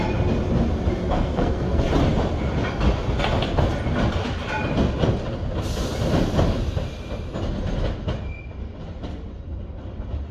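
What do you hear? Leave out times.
London Underground 1973 tube stock train pulling away.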